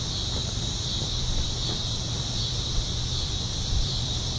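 A steady, high-pitched chorus of insects, such as crickets, chirring without a break.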